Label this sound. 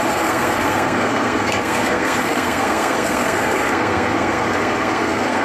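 lathe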